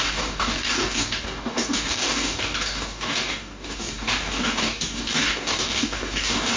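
Paper gift bag and tissue paper rustling and crinkling unevenly as a small child's hands dig inside, with one sharper crackle near five and a half seconds in.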